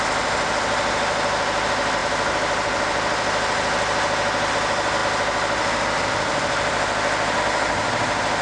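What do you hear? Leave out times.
Heavy engine running steadily at idle, a constant even drone with no change in speed.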